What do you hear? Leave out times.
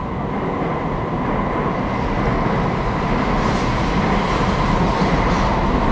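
Trains running on the tracks beside the station.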